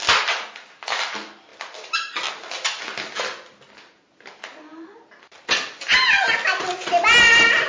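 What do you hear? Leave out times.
Latex modelling balloons being twisted and handled, the rubber squeaking and rubbing in short spells.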